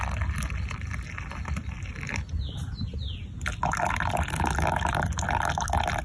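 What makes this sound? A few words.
pouring water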